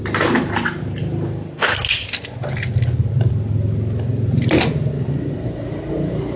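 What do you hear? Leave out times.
Sharp plastic clicks and taps, a dozen or so scattered irregularly, as Beyblade spinning tops are handled close to the microphone, over a low steady hum.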